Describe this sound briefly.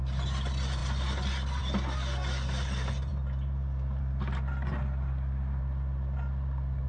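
Chainsaw idling with a steady low hum.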